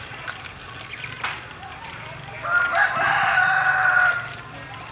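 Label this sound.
rooster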